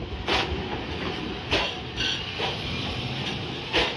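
Toyohashi streetcar rolling slowly past at close range: a steady low rumble with four sharp clunks from the wheels crossing rail joints, the loudest near the end.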